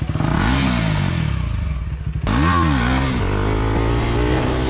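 KTM Duke 390's single-cylinder engine idling and being blipped, the revs rising and falling sharply about a second in and again a few times near the middle, then settling back to a steady idle.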